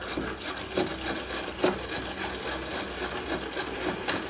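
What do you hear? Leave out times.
Cooked lentils (dal), with water just added, being whisked in the pot with a dal whisk to mash them smooth: a steady scraping, swishing rub with a few brief pauses.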